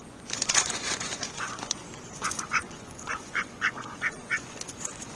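Ducks quacking: a run of short quacks, about three a second, through the middle, after a brief rush of high noise about half a second in.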